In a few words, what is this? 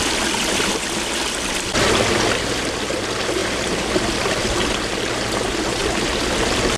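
waterfall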